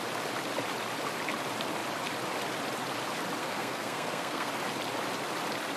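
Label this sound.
rain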